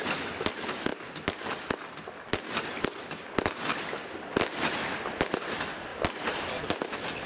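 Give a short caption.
Fireworks going off in quick succession.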